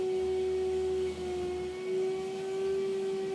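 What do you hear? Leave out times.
Steady motor whine of a hose-and-wand mattress-cleaning machine, its pitch dipping slightly now and then as the wand works the mattress.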